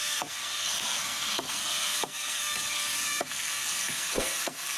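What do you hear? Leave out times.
Small hand-forged hatchet chopping into a bamboo pole.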